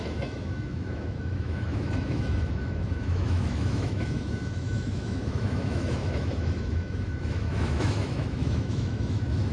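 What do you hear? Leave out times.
Double-stack intermodal well cars of a freight train rolling past close by: a steady low rumble of steel wheels on rail, with a clack now and then as the wheels pass over joints. A faint steady high-pitched ring runs under it.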